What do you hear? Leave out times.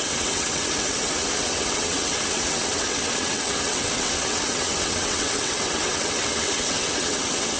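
GWR Manor class 4-6-0 steam locomotive 7822 Foxcote Manor standing with its safety valve lifting, steam blowing off in a steady hiss: the boiler is at full pressure.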